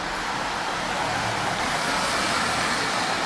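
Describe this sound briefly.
Road traffic on a city street.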